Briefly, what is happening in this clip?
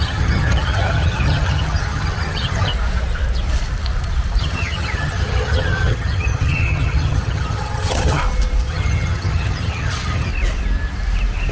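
Small songbirds chirping and singing over a steady low rumble.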